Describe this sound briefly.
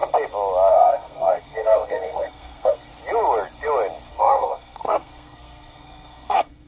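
A ham operator's voice received over a QYT KT-WP12 mobile VHF radio's speaker, thin and narrow like radio audio.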